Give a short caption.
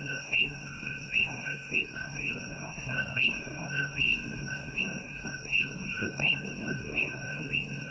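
Chorus of coquí frogs.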